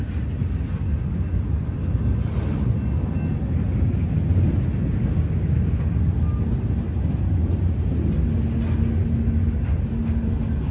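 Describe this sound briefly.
CSX freight train rolling by: a steady heavy rumble of diesel locomotives and railcars with wheels clacking on the rails.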